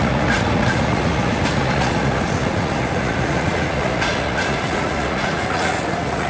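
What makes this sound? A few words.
diesel locomotive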